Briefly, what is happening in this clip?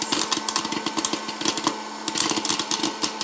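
Hot-air popcorn popper running: its fan motor hums steadily while kernels pop in quick, dense succession and popped corn is blown out of the chute into a stainless steel bowl.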